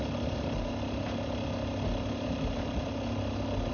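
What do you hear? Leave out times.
Vehicle engine running at a steady speed while on the move, one even drone that holds unchanged, over a steady hiss of road and air noise.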